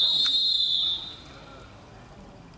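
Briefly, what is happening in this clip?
A run of about six sharp cracks in quick succession.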